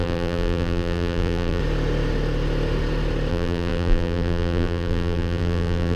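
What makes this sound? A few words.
ATV engine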